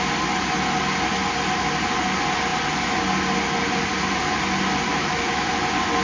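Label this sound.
truck engine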